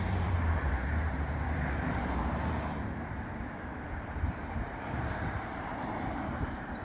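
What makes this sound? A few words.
traffic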